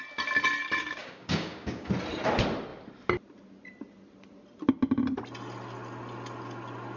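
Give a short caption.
Clinks and knocks of a metal-rimmed insulated water bottle being handled, some ringing briefly.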